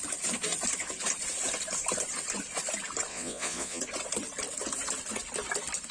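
Water poured from a plastic jerrycan into an aluminium pot of fish broth, splashing steadily into the liquid, and tailing off near the end.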